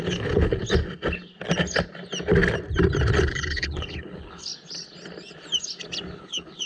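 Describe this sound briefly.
House sparrows chirping inside a cardboard nest box, with close scrabbling and knocks as the birds move on the cardboard and nest material. The dense chirping comes in bursts.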